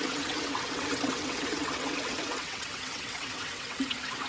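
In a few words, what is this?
stream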